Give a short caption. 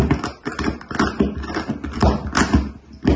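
GAN Megaminx's plastic faces being turned rapidly one-handed: a dense, irregular run of clicks and clacks, with a few short pauses.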